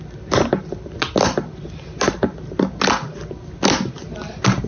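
Thick, glossy school-glue-and-borax slime squished and pressed by hand, giving sharp wet pops and clicks a little more than once a second.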